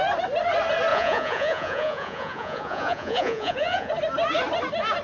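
People laughing: giggles and chuckles from several voices overlapping without a break.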